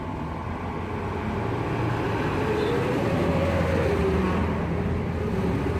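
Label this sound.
truck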